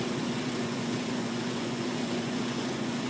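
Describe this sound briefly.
Steady electrical machine hum with a fan-like hiss underneath, from the TIG welder left running between welds, with a few faint short hisses.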